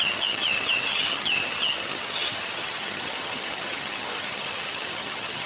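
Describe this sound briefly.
Steady, even rushing outdoor background noise.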